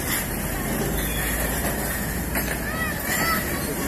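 Freight train of flat wagons carrying tractors rolling past on the rails with a steady low rumble and a few clacks, with people's voices faintly in the background.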